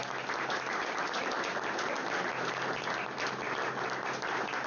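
A small crowd applauding steadily, many hands clapping at once, with a faint steady low hum beneath.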